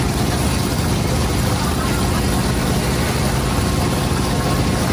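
A steady engine-like hum runs without a break under the sizzle of battered chicken deep-frying in hot oil.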